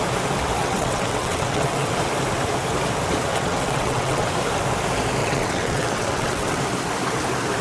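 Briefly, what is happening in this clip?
Steady rush of flowing water, an even hiss that does not let up.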